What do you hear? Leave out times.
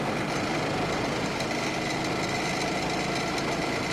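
Small race car engine running hard under load, heard loud from an onboard camera.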